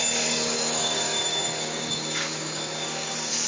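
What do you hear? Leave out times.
Pressure washer running steadily: motor hum with the hiss of the water jet spraying the car's bodywork.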